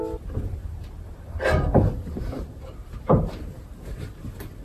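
Acoustic guitar chord dying away in the first half-second, then near silence with a few faint, short soft sounds.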